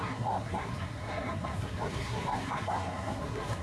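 Conversational speech over a steady low rumble of street traffic.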